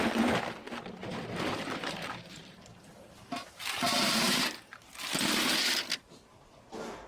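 Ice cubes clattering as they are poured into stainless steel containers, in several loud bursts of under a second each.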